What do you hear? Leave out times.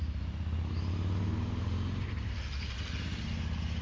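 Electric 1/10 Tamiya M-chassis RC cars racing, their motors and gears whining and rising and falling in pitch as they speed up and slow down, over a steady low rumble.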